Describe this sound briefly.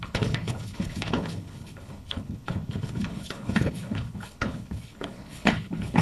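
Gloved hands working stripped copper wire into the terminal block of an electric oven: irregular small clicks, taps and rubbing.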